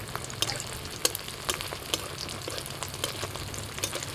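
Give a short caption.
Pomfret coated in semolina and gram flour deep-frying in hot oil in a kadai, a dense sizzle full of fine crackles.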